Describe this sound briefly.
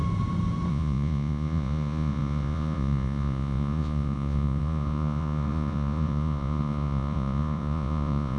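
Rolls-Royce Trent 800 turbofan on a Boeing 777 running at low taxi power, heard from inside the cabin: a steady whine of several tones over a low rumble.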